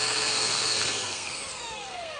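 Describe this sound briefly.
Makita XAG04 18V brushless cordless angle grinder running free at full speed with no disc fitted, a loud steady whine.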